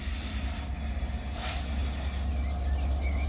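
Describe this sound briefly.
A Class 67 diesel-electric locomotive hauling a passenger train approaches and passes: the diesel engine drone grows, with high-pitched wheel squeal on the rails.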